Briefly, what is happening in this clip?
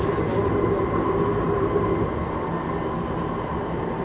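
Running noise of an MRT subway train heard from inside the carriage: a steady rumble of wheels and running gear, with a thin squealing tone from the wheels on the rails.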